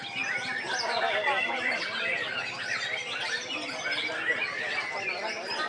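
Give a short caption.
Caged songbirds, among them a white-rumped shama, singing at once: a dense, unbroken tangle of overlapping whistles, trills and chatter.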